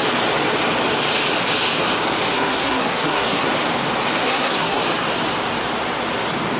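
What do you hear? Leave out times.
Strong wind driving heavy rain.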